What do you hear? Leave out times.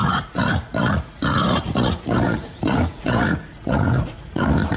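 A run of animal calls.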